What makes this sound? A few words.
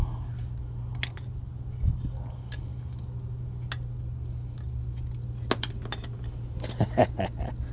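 brake shoes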